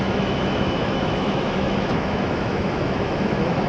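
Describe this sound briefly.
Steady hum and hiss of a shinkansen station platform.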